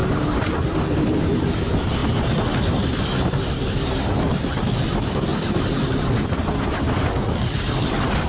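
Motorcycle riding at speed: the engine running under heavy wind rush on the microphone, with a siren's wail dying away just at the start.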